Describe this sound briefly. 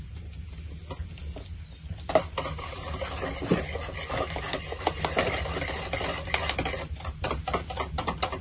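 A utensil beating or stirring food in a bowl.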